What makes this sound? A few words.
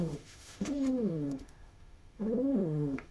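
cat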